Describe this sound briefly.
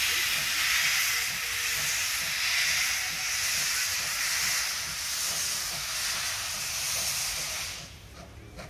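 NSW C38-class streamlined steam locomotive 3801 working slowly with its cylinder drain cocks open: a loud, steady hiss of escaping steam over slow, low exhaust beats.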